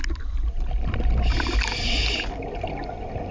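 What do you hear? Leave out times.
Lake water slapping and splashing against a waterproof camera housing at the surface, with low wind rumble.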